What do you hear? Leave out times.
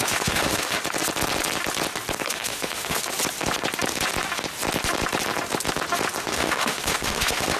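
A long red firecracker string (a firecracker belt) going off along its length in a rapid, unbroken chain of sharp bangs, dense and irregular like crackling, without a pause.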